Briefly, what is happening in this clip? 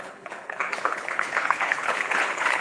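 Crowd applauding.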